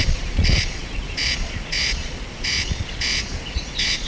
Soundscapes > Nature
CORNCRAKE and other night birds 2
corncrake and other night birds recorded with Zoom H1n
ambiance, ambient, birds, corncrake, field-recording, nature, spring